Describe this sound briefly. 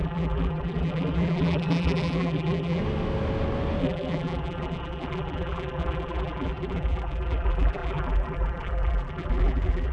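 Triumph Tiger 1200's three-cylinder engine running steadily under way, with wind and road noise on the bike-mounted microphone.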